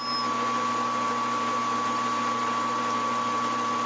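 Metal lathe running at slow speed while a chamber reamer cuts into a rifle barrel under flowing coolant: a steady whir with an even, high whine, dipping briefly just under half a second in.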